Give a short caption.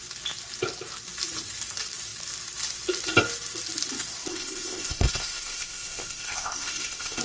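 Dry-aged ribeye sizzling in a hot cast-iron skillet, seared on its fat edge: a steady hiss of frying fat.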